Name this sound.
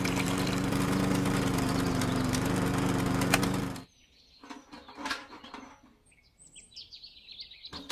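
small motor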